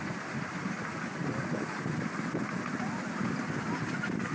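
7¼-inch gauge miniature railway train running along the track: a steady rumble of wheels on rail with several sharp clicks and knocks about two to four and a half seconds in.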